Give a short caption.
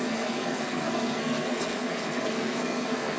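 A Siamese cat urinating into the water of a toilet bowl: a steady, unbroken trickle of liquid.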